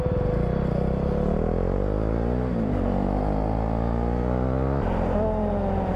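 Husqvarna 401 motorcycle's single-cylinder engine accelerating through the gears: its pitch climbs, dips at an upshift about two and a half seconds in, climbs again, then drops suddenly near the end.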